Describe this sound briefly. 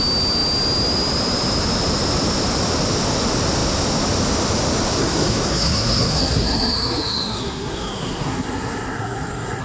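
Radio-controlled model airplane in flight: its motor whines, the pitch rising and falling with the throttle, over steady wind rush on the microphone.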